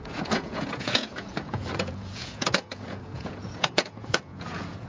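Metal barbecue tools and grill parts being handled and packed into a Weber Go-Anywhere charcoal grill: irregular clattering with sharp metallic clicks and knocks.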